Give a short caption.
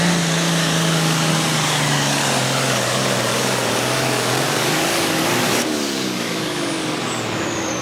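Super pro farm pulling tractor's diesel engine running hard at full throttle under load.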